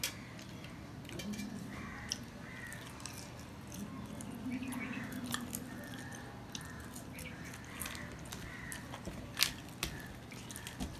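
Close-up eating sounds of a man eating luchi, deep-fried puffed flatbread, by hand: chewing and lip smacks, with scattered sharp clicks of fingers and bread on a steel plate, the loudest about nine seconds in.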